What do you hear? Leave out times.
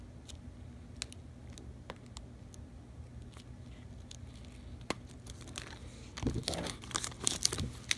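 Copper foil tape being peeled and pressed onto a plastic PDLC smart-film sheet.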